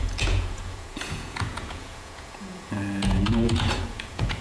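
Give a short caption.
Computer keyboard being typed on: quick runs of key clicks in several bursts, with short pauses between them.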